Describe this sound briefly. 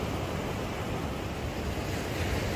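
Surf breaking and washing up a sandy beach, a steady rush of waves, with wind buffeting the microphone.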